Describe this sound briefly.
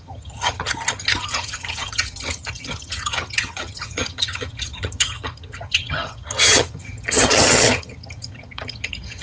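Close-miked eating: crunchy bites and chewing of radish kimchi with spicy fire noodles, with many small wet clicks and crackles. Several loud slurps of noodles cut through.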